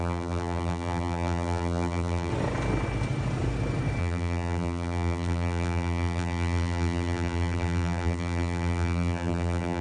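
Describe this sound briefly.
Eurocopter EC135 helicopter's turbine engines and rotor heard from inside the cabin in flight: a steady low drone with a thin, constant high whine over it.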